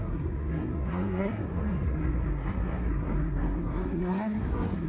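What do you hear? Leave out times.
Snowmobile engine running under load through deep powder, its pitch wavering with the throttle.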